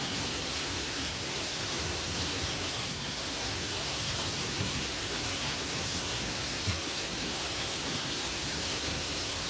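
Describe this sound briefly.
Steady rain falling on a puddle: an even hiss.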